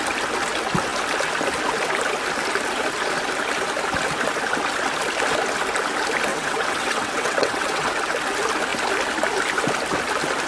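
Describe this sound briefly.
A small, shallow river running over rocks and stones, a steady rush of water.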